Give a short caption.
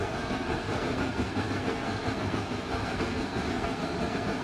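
Geared steam locomotive working hard up a grade as it passes close by, its exhaust and running gear making a dense, steady din.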